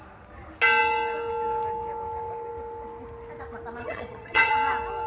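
A metal temple bell struck twice, about four seconds apart. Each strike rings on with a clear, steady tone that fades slowly.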